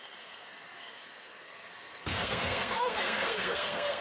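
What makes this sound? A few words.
explosion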